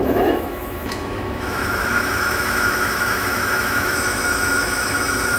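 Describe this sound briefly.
Centre lathe turning a high-tensile steel piston blank while an indexable insert tool cuts at the bore.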